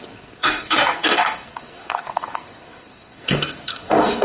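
A spatula scraping and knocking sticky nut-and-date dough out of a plastic food processor bowl into a metal cake tin, in a few short clatters: three about a second in, and three stronger ones near the end.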